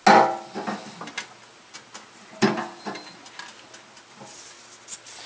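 Pliers clicking and clinking against a generator's brass fuel petcock as they try to turn the stub of its broken shut-off handle to stop a gas leak. One sharp, ringing clink comes about a third of a second in, a second near the middle, with small ticks between.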